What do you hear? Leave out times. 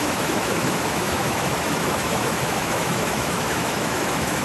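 Rushing water of a rocky forest stream and small waterfall, a steady wash of noise.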